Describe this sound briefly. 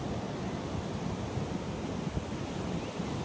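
Sea surf breaking on a sandy beach: a steady rushing wash that swells louder a couple of times as bigger waves come in, with wind rumbling on the microphone.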